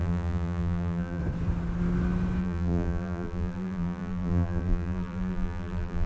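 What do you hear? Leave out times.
Motorcycle engine accelerating hard up to about 70 mph.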